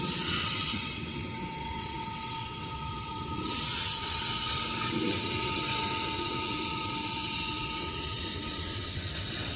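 Freight train boxcars rolling through a curve, their steel wheels squealing against the rails in two steady high tones over the continuous rumble of the cars. A higher hiss of squeal grows stronger about three seconds in.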